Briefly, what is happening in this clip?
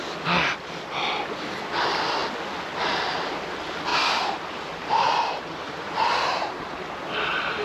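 A swimmer in a flowing river.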